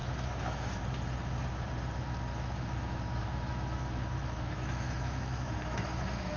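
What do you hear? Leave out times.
Bobcat 751 skid-steer loader's diesel engine running steadily while the machine drives and turns and lowers its bucket.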